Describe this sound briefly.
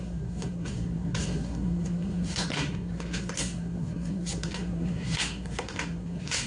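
A tarot deck being shuffled and handled, with many scattered sharp clicks and taps as cards snap together and are set down on the table. A steady low hum runs underneath.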